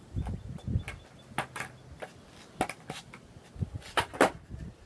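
Skateboard deck and wheels knocking and clacking on asphalt as the rider practises ollie pops in place: a series of irregular sharp knocks, the loudest about four and a half seconds in.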